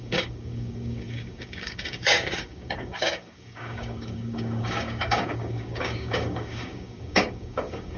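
Plastic clicks and knocks from handling a large multi-disc DVD case to take out a disc, the sharpest snap a little over one and a half seconds in and a cluster of smaller clicks soon after. A low steady hum sits underneath.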